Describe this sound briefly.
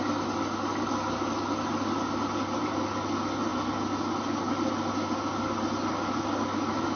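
Samsung Eco Bubble front-loading washing machine filling with water: a steady rush of inflowing water over the laundry, with a steady low hum.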